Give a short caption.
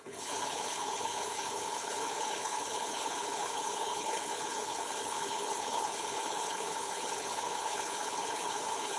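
Beko WM5100S front-loading washing machine tumbling a wash: the drum motor hums steadily with laundry and water sloshing in the drum.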